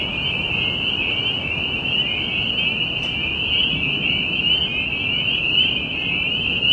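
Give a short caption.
Dense chorus of spring peepers, small tree frogs, calling continuously: many overlapping high-pitched short rising peeps that blend into one steady, unbroken sound.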